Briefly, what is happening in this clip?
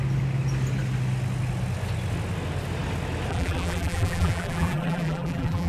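Engines of off-road 4x4 vehicles running at low revs while crawling over rocks.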